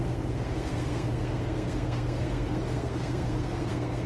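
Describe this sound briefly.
Steady low hum and rush of supermarket background noise, such as refrigerated display cases and ventilation, with a few faint clicks.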